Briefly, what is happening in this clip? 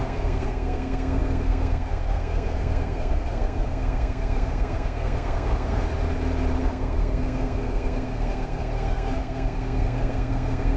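BMW R1200RT's boxer-twin engine running at steady revs under a continuous low rumble of wind and road noise.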